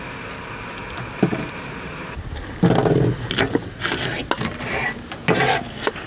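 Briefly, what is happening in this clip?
Kitchen knife cutting and chopping vegetables and herbs on a wooden chopping board.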